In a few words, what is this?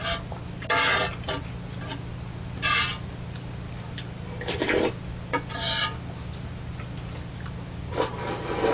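spoon scraping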